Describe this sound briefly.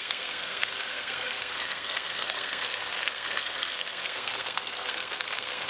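Cabbage, meatball slices and vegetables sizzling in a metal wok while a spatula stirs them, scraping and clicking against the pan.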